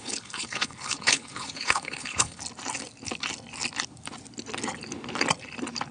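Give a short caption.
Close-miked eating of tteokbokki rice cakes and a battered fried egg in red sauce: wet, sticky chewing and mouth clicks.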